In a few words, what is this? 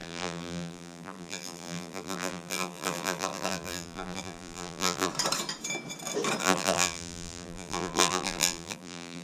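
cast-iron skillet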